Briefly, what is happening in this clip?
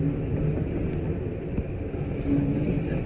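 Detroit People Mover train running on its elevated steel-rail guideway: a steady rumble of wheels on rail.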